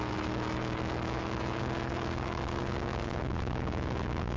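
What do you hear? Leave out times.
Ford Falcon XD Group C race car's V8 at racing speed, heard from the front bumper. The revs climb slowly through long pulls.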